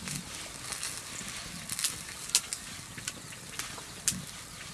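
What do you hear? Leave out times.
Wild vegetable greens being picked by hand.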